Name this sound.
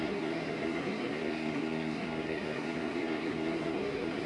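boat engine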